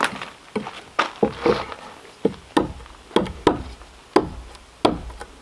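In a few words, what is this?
wood knocking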